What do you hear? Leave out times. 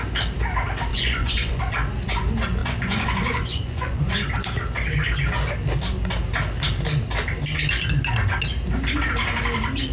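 Close-up eating sounds: chewing crackers and a metal spoon clinking in a ceramic mug of milk, many short clicks throughout, with a pet bird calling now and then.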